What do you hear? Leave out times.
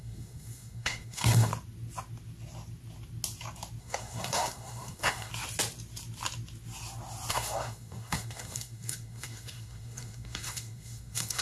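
Paper and clear plastic binder pouches being handled: irregular rustling, crinkling and small clicks as paper is pressed down and plastic sleeves are leafed through.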